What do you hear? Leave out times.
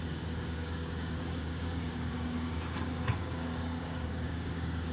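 Diesel engine of a Caterpillar 320D hydraulic excavator running steadily as the machine slews and lifts its boom, with a handful of short sharp clicks and knocks over the hum.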